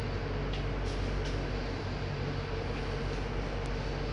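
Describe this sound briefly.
Ship's engines running steadily, a low droning hum heard inside the wheelhouse, with a few faint ticks.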